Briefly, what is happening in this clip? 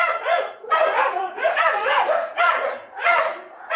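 Several dogs barking and yipping over one another, almost without pause.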